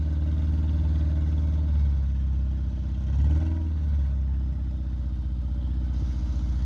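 Citroën CX rally car's four-cylinder engine running at idle with an uneven, boat-like chug, briefly revved about three and a half seconds in. One cylinder is not firing: the engine is running on three cylinders, which the crew hope will clear once it warms up.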